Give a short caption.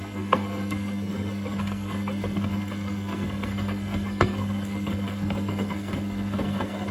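Front-loading washing machine in the main wash of a Cotton Eco 40 cycle: the drum motor hums steadily as it turns the load, the laundry tumbling in soapy water with a few sharp knocks.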